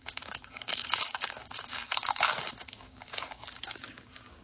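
Foil wrapper of a Pokémon TCG booster pack crinkling and tearing as it is torn open by hand, the crackling dying away after about three seconds.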